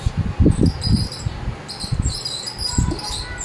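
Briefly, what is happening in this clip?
Cassette tape playing through a portable CD/cassette boombox's speakers in a quiet passage: soft, irregular low notes.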